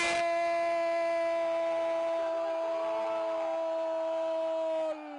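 A male football commentator's long, held shout of 'goal', one steady high note for about five seconds, opening with a short burst of noise, then sliding down in pitch and fading near the end.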